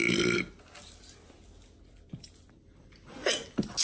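A person's loud burp, about half a second long, just after the start.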